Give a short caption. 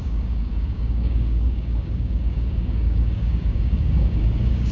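Car driving, a steady low rumble of engine and road noise.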